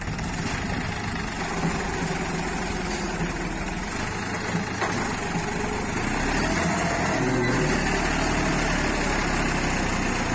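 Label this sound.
tractor engine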